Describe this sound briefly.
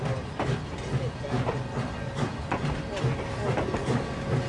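Steel-wheeled passenger coaches rolling past close by: a steady rumble with sharp clicks at uneven intervals as the wheels cross rail joints.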